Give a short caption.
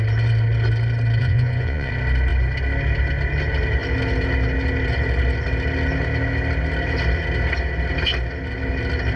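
Polaris RZR 1000 side-by-side's parallel-twin engine running at low revs while crawling over rocks, heard from inside the open cab.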